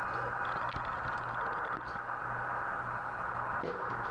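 Hands working on ceiling fan parts, tying something on: faint rustling and three light clicks, the last just before the end, over a steady hiss and low hum.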